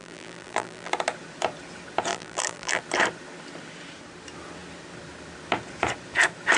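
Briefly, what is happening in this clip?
Precision screwdriver working tiny screws inside an opened iPad Air 4: sharp little metal-on-metal clicks and ticks in four short bursts, a few clicks at a time.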